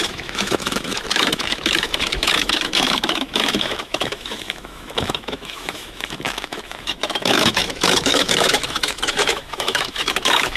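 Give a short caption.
Metal ice chisel chopping and scraping at sea ice to break open a hole, in repeated irregular crunching strikes.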